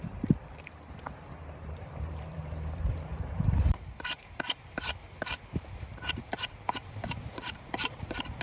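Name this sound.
knife whittling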